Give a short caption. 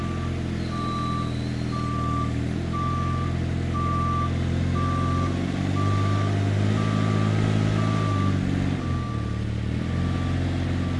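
Moffett truck-mounted forklift's engine running while the machine drives, its pitch rising and falling, with its backup alarm beeping steadily.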